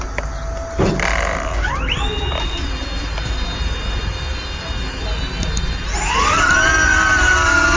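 DJI Neo quadcopter's upgraded 1103 11000 kV brushless motors spooling up. After a click about a second in, a rising whine of several pitches settles into a steady hum. Around six and a half seconds in it climbs higher and louder as the throttle is raised.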